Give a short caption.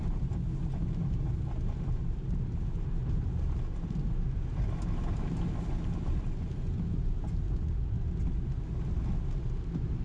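Road noise inside a moving car on a wet road: a steady low rumble of tyres and engine, with scattered faint ticks.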